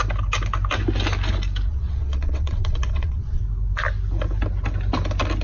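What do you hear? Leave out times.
Irregular sharp metallic clicks and clinks of a hand wrench and cable terminals as the main positive and negative battery cables are taken off a golf cart's battery pack.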